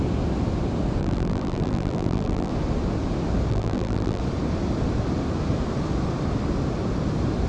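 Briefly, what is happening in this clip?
Steady rushing of river water spilling over a low dam, mixed with wind buffeting the microphone.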